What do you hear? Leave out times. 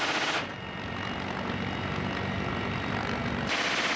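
Steady noise of a CH-53E Super Stallion helicopter heard from inside the cabin in flight, its character jumping abruptly at several cuts.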